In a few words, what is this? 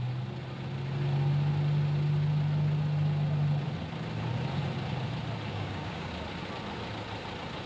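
truck engine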